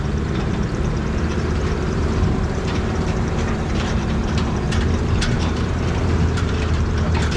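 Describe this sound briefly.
Nissan Patrol 4x4's engine running steadily under load as the vehicle works up a steep, rough track.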